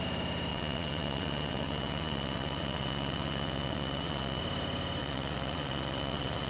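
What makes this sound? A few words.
motorcycle engine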